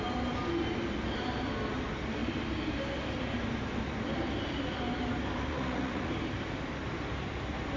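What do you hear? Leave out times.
Steady rumbling din of a railway station platform, with the sound of trains standing at the platforms and brief high squeals now and then.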